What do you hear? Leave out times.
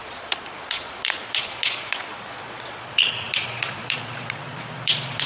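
Sharp stone-on-stone clacks in quick, irregular runs of several strikes with short pauses between. A flat stone slab is being struck against a boulder used as an anvil to knock off its corners and shape it.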